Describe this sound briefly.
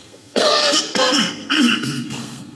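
A person coughing and clearing their throat.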